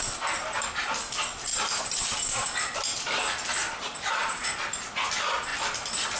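Two dogs play-wrestling, one of them a Shiba Inu: brief, irregular dog noises mixed with claws clicking and scuffling on a tile floor, coming in quick scattered bursts.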